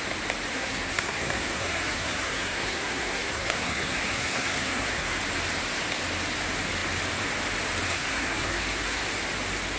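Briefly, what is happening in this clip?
Steady rain falling on a street and pavement, an even, unbroken hiss.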